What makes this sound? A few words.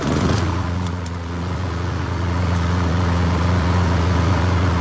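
lawn mower engine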